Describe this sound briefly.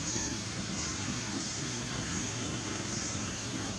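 Steady low rumbling background noise, with short faint high chirps now and then.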